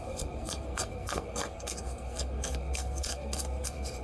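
Tarot cards being shuffled by hand: faint, irregular card clicks, about three or four a second.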